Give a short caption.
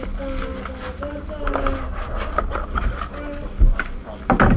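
Plastic shrink wrap being slit with a knife and crumpled as it is pulled off a sealed trading-card box, with a few sharp knocks as the box is handled.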